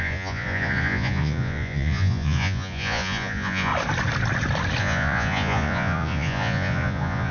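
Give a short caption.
Shallow floodwater splashing and trickling.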